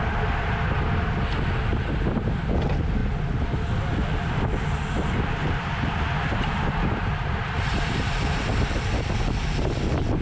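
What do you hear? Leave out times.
Steady wind noise buffeting a microphone carried at speed on a racing bicycle, with a few brief hissing surges.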